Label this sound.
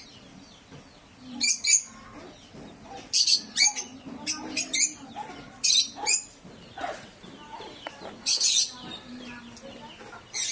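lovebird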